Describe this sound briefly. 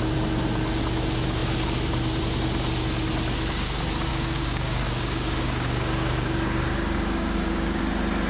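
Truck engine running steadily at idle, a constant hum.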